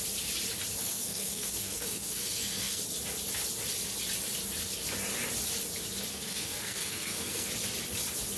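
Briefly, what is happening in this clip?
Handheld bathtub shower sprayer running, water spraying onto a wet dog and splashing into the tub as the dog is rinsed. A few light knocks come first.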